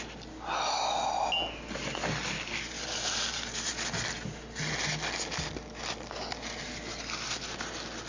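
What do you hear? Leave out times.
A paper towel rustling and crinkling as it is handled close to the microphone, with a person's heavy breaths.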